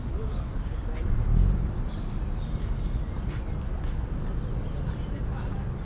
Grünau, Berlin, Deutschland - BVG ferry station
Grünau, pier of a Berlin public transport ferry station, boat arrives, people with bikes entering, pier ambience
(SD702, DPA4060)